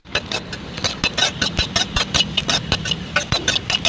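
A steel spoon stirring diced beetroot in oil in an iron kadai, knocking and scraping against the pan several times a second over a light sizzle.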